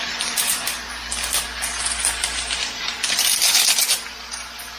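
Light scattered clicks, then about three seconds in a quick run of rapid ticks, lasting about a second, as seasoning granules are shaken from a plastic sachet onto vegetables in a steel wok.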